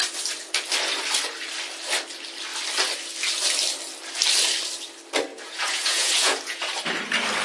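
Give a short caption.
Dark clothes being rubbed, pressed and lifted by hand in a plastic tub of soapy water, with irregular splashing and the rub of wet fabric.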